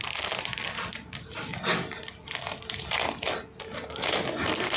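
Clear plastic packaging bag crinkling and rustling in irregular bursts as shirts are handled and pulled out of it, loudest near the end.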